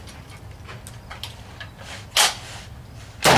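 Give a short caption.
Rifle shots from a line of several shooters, fired at irregular intervals.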